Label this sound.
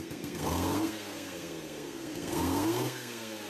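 brush cutter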